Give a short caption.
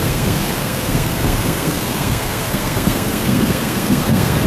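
Heavy rain falling steadily.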